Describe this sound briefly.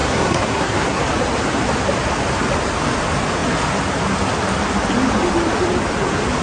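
Shallow, fast-flowing stream babbling and rushing over small drops and a rocky bed, a steady even wash of water.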